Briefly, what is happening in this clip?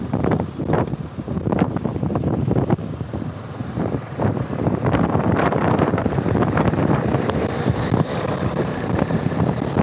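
Wind buffeting the microphone of a camera on a moving motorcycle, a constant rough rush with the bike's engine and tyre noise underneath.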